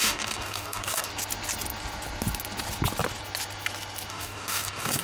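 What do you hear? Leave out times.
Polystyrene packing peanuts rustling and squeaking, with plastic bubble wrap crinkling, as hands dig through a packed box and lift out the wrapped item.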